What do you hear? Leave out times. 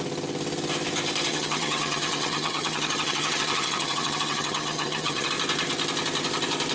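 Construction-site machinery.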